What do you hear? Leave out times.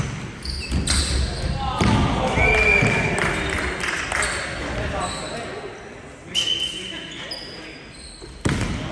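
Indistinct voices echoing around a large indoor gym, broken by several sharp smacks of a volleyball being hit and a few short high squeaks.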